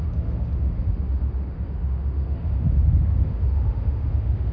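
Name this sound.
train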